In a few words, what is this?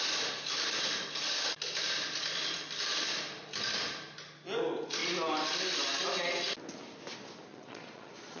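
machinery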